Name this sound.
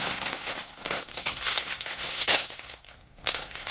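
plastic wrapper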